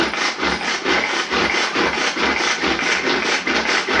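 Hand-pulled string food chopper being pulled again and again, its blades spinning through green chillies in the plastic bowl. It makes a quick, even rasping whirr, about three strokes a second.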